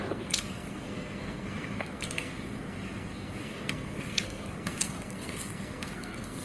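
Rice being mixed by hand with curry on a steel plate, and chewing close to the microphone: soft wet squishes with a few sharp clicks, the loudest about half a second in.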